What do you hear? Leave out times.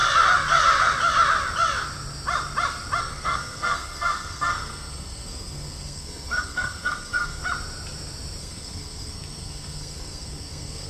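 Birds calling, crow-like.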